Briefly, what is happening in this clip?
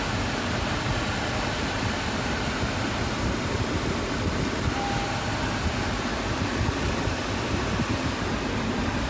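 Steady rush of a 2021 Honda Passport's climate-control fan heard inside the cabin.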